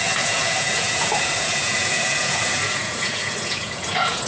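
Kitchen tap running, water pouring steadily into a cooking pot to fill it with a little water. A brief louder clank about four seconds in.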